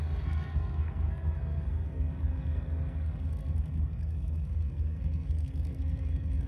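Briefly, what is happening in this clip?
Aerobatic biplane's propeller engine droning overhead.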